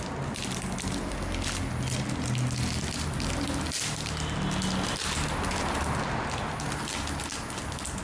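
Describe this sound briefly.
Crinkling and crackling of a small foil-lined paper wrapper being torn open and handled by fingers, with irregular sharp crackles.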